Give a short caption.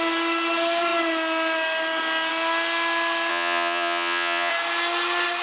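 Electric router running at speed while it routs the sink opening through a Formica-laminated countertop, a steady high whine.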